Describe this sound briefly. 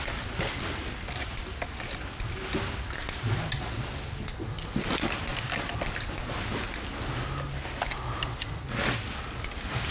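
Small metal clicks and clinks from locking pliers clamped on a screw and an extractor bit in a cordless drill chuck as the bit is worked out of the screw head.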